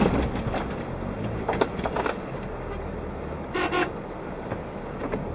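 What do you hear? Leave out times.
Suzuki Jimny engine heard from inside the cabin, its revs climbing and dropping again and again as it drives off-road, with scattered knocks and rattles from the body over rough ground.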